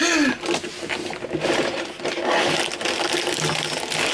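A LEGO set's cardboard box shaken and emptied, its plastic bags of bricks rustling and clattering out onto a table.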